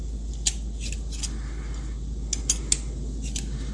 Sound effects > Objects / House appliances
FOODCook-Samsung Galaxy Smartphone, MCU Potato Peeler, Peel Potato Nicholas Judy TDC
A potato peeler peeling a potato.